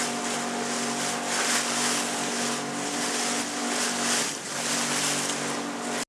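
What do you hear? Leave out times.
A small motorboat's engine running steadily under way, with a constant rush of water and wind over the microphone.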